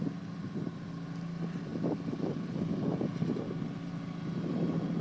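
An 18-horsepower riding lawn tractor's engine runs at a steady pitch, with irregular rushes of wind noise on the microphone over it.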